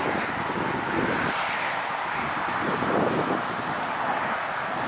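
Jet engine noise of a large airliner: a steady rushing rumble that swells slightly about three seconds in.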